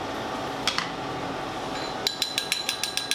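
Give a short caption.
Fork beating eggs in a ceramic bowl.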